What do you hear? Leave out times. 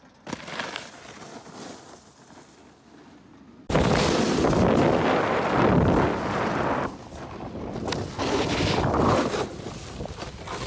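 Wind rushing over a phone microphone and a snowboard scraping on packed snow while riding downhill, loud and uneven.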